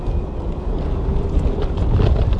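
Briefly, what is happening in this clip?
Off-road ride on an electric bike with a Bafang BBS02 750W mid-drive motor: steady wind rumble on the action-camera microphone, with many short knocks and rattles as the bike runs over rough ground.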